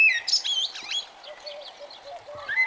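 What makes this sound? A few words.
bird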